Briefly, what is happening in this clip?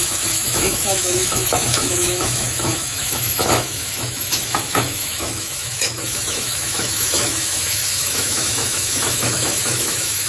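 Sliced onions and green peppers frying in oil in a kadhai, sizzling steadily, while a metal spatula stirs them with frequent irregular scrapes and clinks against the pan.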